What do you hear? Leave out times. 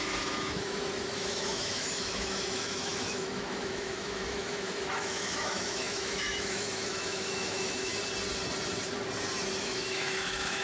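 SHMCF3022 wood lathe running, its carriage-mounted cutter shaving a spinning wooden blank into a turned spindle: a steady machine hum under continuous wood-cutting noise.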